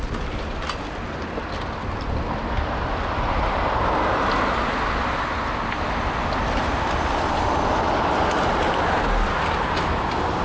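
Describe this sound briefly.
Wind rushing over a moving bicycle's camera microphone, with road traffic passing.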